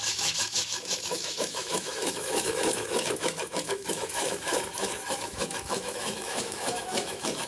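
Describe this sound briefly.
Long wooden pestle pounding and grinding soaked dried red chillies in a metal mortar: a continuous run of wet, gritty strokes as the chillies are worked with salt and water into a paste.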